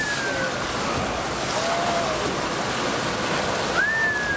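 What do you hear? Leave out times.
Steady wash of sea, wind and a boat under way, with waves breaking on rocks.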